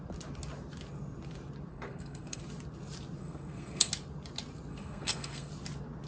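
Table knife spreading creamy peanut butter on a slice of soft white bread, soft scraping strokes, with a sharp click about three and a half seconds in as the knife knocks against the peanut butter jar while scooping more.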